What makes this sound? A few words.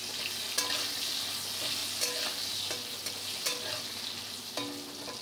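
frying food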